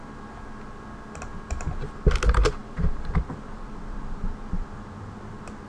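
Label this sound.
computer keyboard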